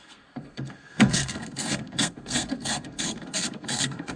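Small hand ratchet driving the screws that hold a new window motor to the regulator: a sharp click about a second in, then the ratchet rasping in quick, even back-and-forth strokes, about three a second.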